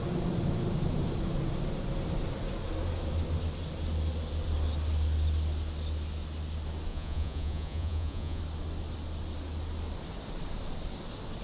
竹21鄉道, Guanxi Township, Hsinchu County - Under the high-speed high road
Under the high-speed high road, Traffic sound, Cicadas, Bird call, Binaural recordings, Sony PCM D100+ Soundman OKM II